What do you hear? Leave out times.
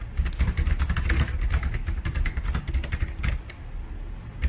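Fast typing on a laptop keyboard: a quick, uneven run of key clicks that keeps going without a break.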